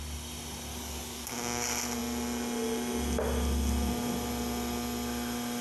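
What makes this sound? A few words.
welding arc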